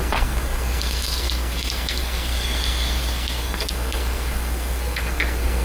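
Lock picking in an Assa Twin Exclusive 5701: faint metal scratching of the pick in the keyway about a second in, and scattered small ticks of the picks against the pins, over a steady low hum.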